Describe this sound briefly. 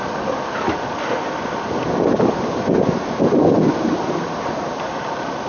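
Open-air soccer-field ambience: scattered distant voices and shouts, with several sharp thuds of a soccer ball being kicked.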